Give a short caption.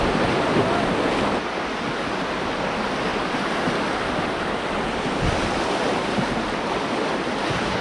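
Rushing river water: a steady hiss of fast-moving current around the canoe.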